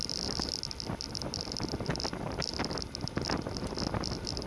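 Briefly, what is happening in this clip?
Wind rushing over the microphone of a camera on a road bicycle ridden fast, with tyre noise on asphalt underneath; the wind rises and falls in gusts.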